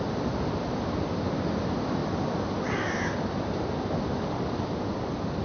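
Steady outdoor background noise, with a single short, harsh bird call about halfway through.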